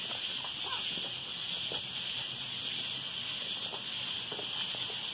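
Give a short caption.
Night insects calling in a steady, high, finely pulsing chorus.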